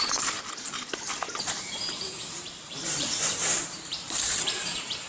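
Peeled pointed gourds clicking and tapping against each other and the bowl as a hand arranges them, in a quick run of small knocks. After that, faint outdoor background, broken once about four seconds in by a short, loud, noisy burst.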